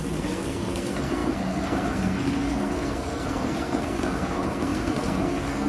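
Steady background noise: an even hiss with a faint low hum that comes and goes.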